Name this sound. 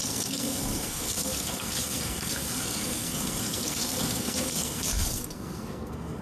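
water tap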